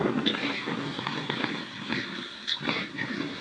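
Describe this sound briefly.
Fendt 720 tractor running as it pulls a five-furrow Kverneland reversible plough through the soil, a rumbling, uneven working noise, with short high chirps repeating over it.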